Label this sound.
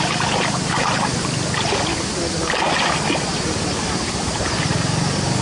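water splashing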